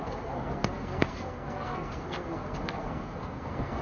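Distant voices of players and spectators calling out across an outdoor football pitch, with two sharp knocks about a third of a second apart around a second in.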